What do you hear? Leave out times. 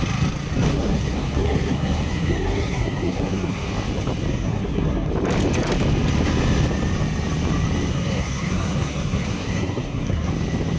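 Yamaha MT-15's 155 cc single-cylinder engine running steadily while the bike is ridden, with wind rushing over the microphone.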